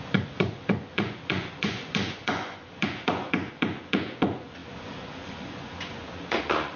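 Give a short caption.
A small mallet tapping plastic drywall anchors into drilled holes in a drywall ceiling.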